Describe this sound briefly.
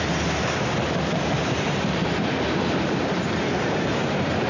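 Freight train's covered hopper cars rolling past close by: a loud, steady rumble and clatter of steel wheels on the rails.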